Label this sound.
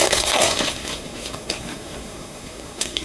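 card pack wrapper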